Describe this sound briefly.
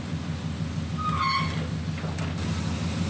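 1993 Chevrolet C3500 dually's V8 engine running at a low, steady idle as the truck is driven.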